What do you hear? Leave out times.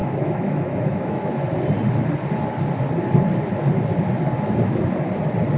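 A Boeing 787-8's GEnx-1B turbofan engines at takeoff thrust, heard from inside the cabin over the wing.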